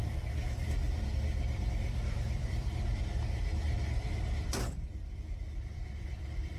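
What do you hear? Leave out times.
Ford Bronco's Cleveland V8 idling steadily, with three sharp clicks in between; after the first and last click the sound drops slightly quieter.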